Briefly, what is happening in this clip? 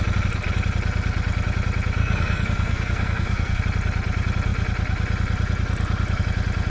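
Royal Enfield Super Meteor 650's parallel-twin engine running steadily as the motorcycle rolls along slowly.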